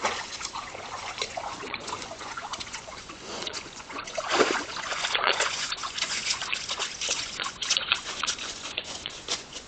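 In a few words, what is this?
water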